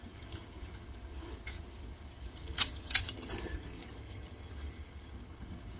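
Raw onion slices pulled apart into rings by hand and dropped into a glass bowl: faint crisp rustling with scattered small clicks, two sharper ones about two and a half seconds in.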